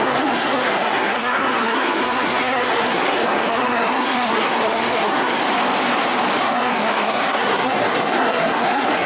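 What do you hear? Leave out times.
A field of dirt-track stock cars racing around the oval, their engines blending into a loud, steady din.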